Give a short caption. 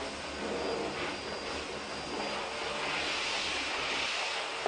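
Hands scrubbing shampoo lather into a wet dog's fur, a soft wet rubbing that comes and goes, over a steady whirring hum.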